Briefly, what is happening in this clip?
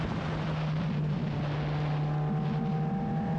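Onboard sound of a 750 Formula open-cockpit racing car at speed, with heavy rushing noise.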